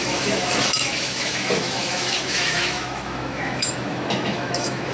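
A metal spoon clicking and scraping against a small glass bowl as beaten egg is spooned out and poured onto a dry mix of powdered milk and semolina, with a few light clinks about a second in and again near the end.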